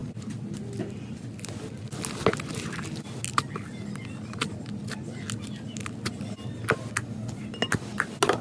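Wet slime being stirred with a spatula and squeezed by hand in a glass bowl of borax water as it sets: scattered sharp wet clicks and pops over a faint hiss, the loudest a few seconds in and several more near the end.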